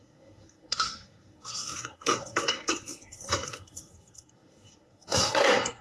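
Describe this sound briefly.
Glass jar of an electric spice grinder being handled over a ceramic plate: short clinks and knocks of glass and plastic as the blade base is unscrewed and the ground spice is tipped out.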